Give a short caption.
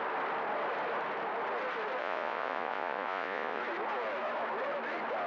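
CB radio receiver on channel 28 carrying heavy static from a weak long-distance skip signal, with faint garbled voices of distant stations buried in the hiss.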